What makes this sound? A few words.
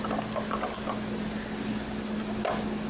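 Lego bricks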